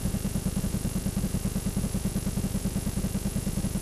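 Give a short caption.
Blank VHS tape playing back: steady static hiss over a low buzz, with a faint high whine, unchanging throughout.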